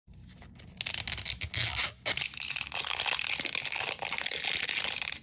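Crinkling and tearing of the plastic wrapper on an L.O.L. Surprise ball as fingers peel it open: a dense run of crackles starting about half a second in, with a brief pause midway.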